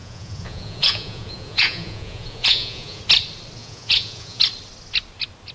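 Red deer stag roaring in the rut: a bout of about nine calls over a low rumble, the last few coming faster and shorter.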